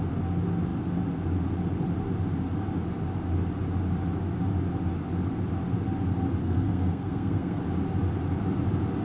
monheim, klappertorstr, fischräucherei
hochfahren der lüftung im langen kamin
morgens im frühjahr 07
soundmap nrw - social ambiences - sound in public spaces - in & outdoor nearfield recordings
klappertorstr, fischräucherei weber